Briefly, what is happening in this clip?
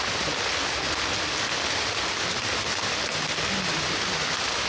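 Steady rain falling.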